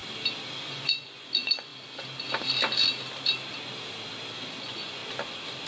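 Sharp metallic clinks and taps from lapping the intake valve of a Chaise Vega stationary engine into its seat in the cast-iron cylinder head, turned with a screwdriver. A few single clinks come first, then a quick cluster a couple of seconds in, and it goes quieter after that.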